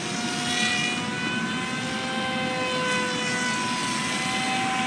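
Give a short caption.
Litehawk Swift radio-controlled amphibious plane in flight overhead: its motor and propeller give a steady whine of several pitched tones that drift slightly up and down in pitch.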